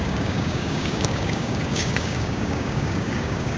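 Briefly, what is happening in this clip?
Small river's shallow water flowing over a stony bed, a steady rushing.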